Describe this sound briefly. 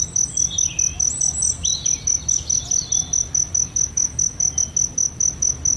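Cricket chirping.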